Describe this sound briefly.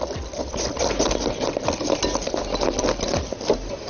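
Hand wire whisk beating a thick whipped-cream and lemon mixture in a glass bowl: a rapid, irregular run of clicks and scrapes as the wires strike and drag along the glass.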